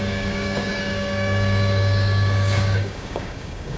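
Steady electrical hum, a low buzz with a string of higher tones above it. It grows a little louder about one and a half seconds in and cuts off suddenly about three seconds in.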